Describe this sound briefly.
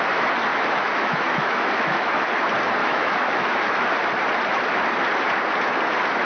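A large audience applauding, dense and steady throughout.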